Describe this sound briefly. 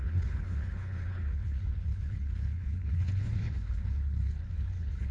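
ATV engine running with a steady low rumble, with a few knocks and clatters over rough ground.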